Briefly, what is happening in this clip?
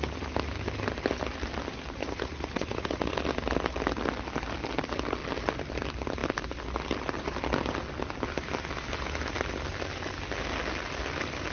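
Steady rain falling, a constant hiss dotted with many small drop ticks.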